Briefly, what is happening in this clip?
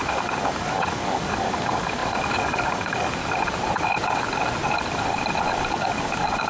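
Close-miked meadow recording at a grass seed head where quail stink bugs are mating. A faint, steady high-pitched tone runs under many small, scattered clicks and crackles.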